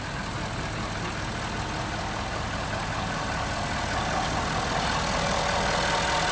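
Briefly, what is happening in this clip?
Ford 6.7L Power Stroke V8 turbodiesel idling steadily.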